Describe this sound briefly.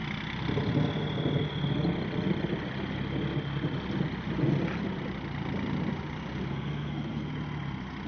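Truck engine labouring as it hauls a full load of sugarcane across soft field ground, its pitch rising and falling throughout.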